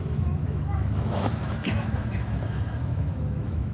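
Steady low hum with a thin, steady high whine above it, and a few faint, brief sounds scattered through.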